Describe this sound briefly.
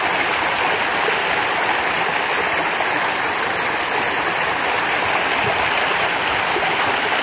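Shallow water rushing steadily over bare rock slabs at a small waterfall cascade.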